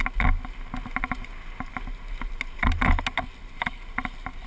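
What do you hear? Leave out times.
A GoPro HD camera mount rattling on a mountain bike during a downhill ride, a rapid, uneven clatter of knocks over tyre and wind noise.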